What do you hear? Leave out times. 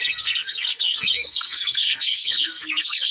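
A flock of budgerigars chirping and chattering all at once, a dense, unbroken high twittering.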